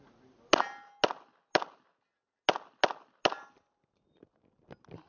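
Handgun fired in quick strings: three shots about half a second apart, then three more after a short pause, then one more near the end. A short metallic ring follows the first shot.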